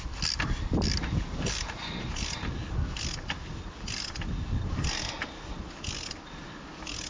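Ratchet of a torque wrench clicking in short rasps, about two a second, with each back-stroke as the oil filter housing cap of an Audi S3 2.0 TFSI engine is screwed down toward its 20–25 N·m torque.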